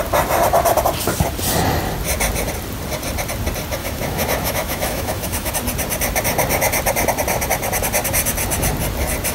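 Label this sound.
pencil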